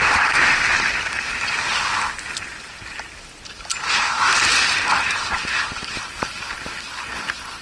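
Close handling noise: a jacket sleeve and hand rustle right past the microphone at the start. A sharp click comes about four seconds in, then a shorter stretch of rustling as the spinning rod is handled.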